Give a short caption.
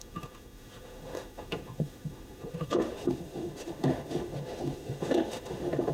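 Light, irregular metal clicks and taps of an Allen key turning a bolt into a jetboard's engine bracket.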